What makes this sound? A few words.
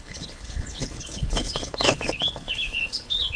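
bird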